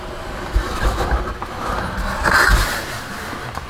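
Cardboard box lid being lifted off and handled, with soft scraping. There is a brief rustle about two and a half seconds in and a single sharp tap near the end.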